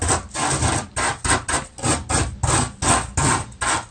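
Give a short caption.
A stick of chalk rubbed and ground through table salt on a sheet of paper.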